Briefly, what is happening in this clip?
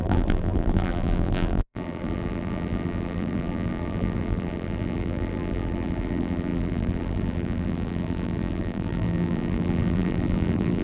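Passenger shuttle boat's engine running steadily with a low hum while under way on the water.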